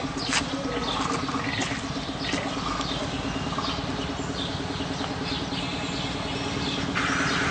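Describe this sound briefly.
MAN articulated city bus idling at a stop: a steady low engine hum.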